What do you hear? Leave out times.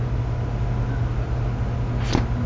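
Steady low hum.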